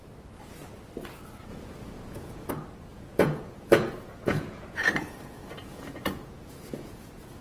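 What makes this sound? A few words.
arbor press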